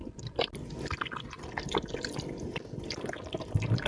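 Silicone spatula stirring cubes of jelly through a thick mayonnaise and condensed-milk dressing: faint, irregular wet squelches and small clicks.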